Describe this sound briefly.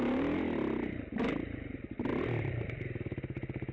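Enduro dirt bike's engine revving up and down over and over as it is ridden over rough ground, heard close from the rider's helmet, with frequent sharp knocks and clatter from the bike over the bumps.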